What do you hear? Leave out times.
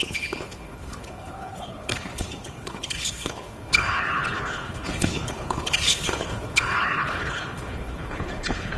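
Tennis rally.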